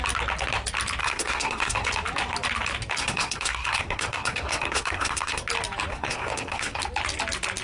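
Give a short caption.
Rapid run of scratchy squeaks and chirps from a handmade wooden twist bird call worked by hand, the wooden body rubbed against its screw.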